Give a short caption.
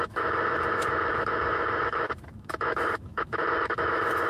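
Scanner radio hiss: loud static with the squelch open, cutting out briefly again and again.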